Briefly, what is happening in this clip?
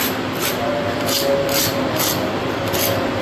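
Fork tines scraped across the crust of a deep-fried bread aloo roll, a series of about nine short, dry rasps. The rasping crust shows the roll is fried crisp and crunchy.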